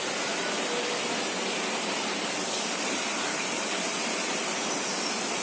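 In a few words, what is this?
noise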